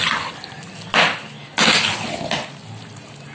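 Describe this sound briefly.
Metal spoon stirring a thick mash of rice, toor dal and vegetables in an aluminium pressure cooker.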